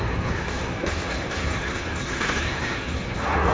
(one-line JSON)
{"title": "berlin, friedelstraße: vor w. - the city, the country & me: in front of café w.", "date": "2012-08-28 00:07:00", "description": "nice summer evening, i seemed to be the last guest of the wine café enjoying a last glass of wine while the waitress was busy inside\nthe city, the country & me: august 28, 2012", "latitude": "52.49", "longitude": "13.43", "altitude": "46", "timezone": "Europe/Berlin"}